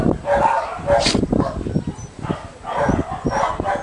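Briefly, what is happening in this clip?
Dogs barking on and off, with people talking indistinctly.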